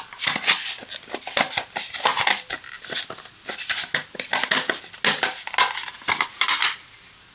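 Plastic casing halves of a Ubiquiti UniFi access point being handled and lined up: a run of irregular clicks, taps and short scrapes of plastic on plastic, stopping about a second before the end.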